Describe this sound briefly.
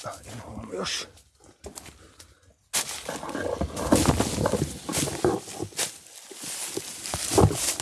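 Rustling and crackling of dry leaf litter and twigs underfoot, mixed with handling noise from a moving phone camera.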